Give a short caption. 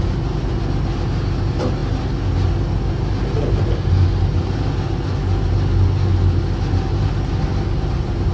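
A steady low mechanical hum.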